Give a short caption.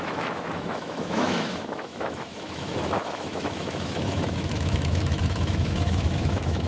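Dragster engine running at the starting line while staging.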